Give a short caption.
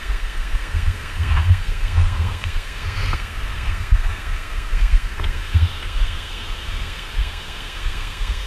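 Wind rumbling on the camera microphone in uneven gusts, with a few brief faint sounds over it.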